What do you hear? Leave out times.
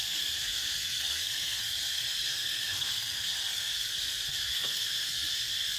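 A steady, high-pitched chorus of insects that drones on without a break.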